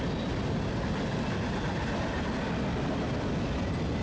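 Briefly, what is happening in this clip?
Freight train cars rolling steadily past: a continuous run of steel wheels on the rails.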